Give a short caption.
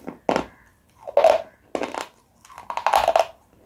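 Close-miked crunching of a thick, hard white eating-slate bar being bitten and chewed: short sharp crunches, sometimes single and sometimes in quick clusters, with brief quiet gaps between.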